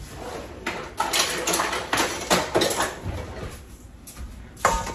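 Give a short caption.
A bowl and utensils clatter and scrape while seasoned raw shrimp are mixed.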